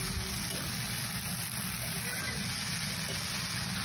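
Rice noodles, meat and vegetables sizzling in a nonstick frying pan as they are stir-fried with a slotted spatula, with a few faint scrapes and taps of the spatula against the pan.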